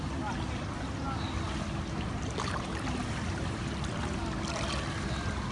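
Steady low rumble of wind on the microphone, with faint distant voices.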